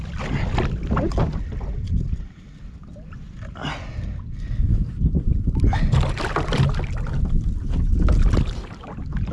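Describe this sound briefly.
Irregular splashing and knocks against a fishing kayak as a large yellowtail is fought at the side and the angler tries to gaff it.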